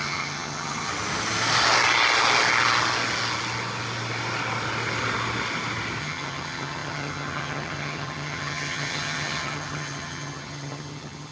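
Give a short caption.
Airliner engines running.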